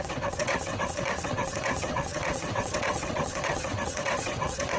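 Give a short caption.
1908 Fairbanks Morse 4 hp Model T single-cylinder stationary engine running on its first run after restoration, with a fast, even mechanical clatter.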